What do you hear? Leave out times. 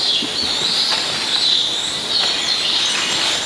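Amazon rainforest ambience: many birds calling and chirping over a steady insect hum.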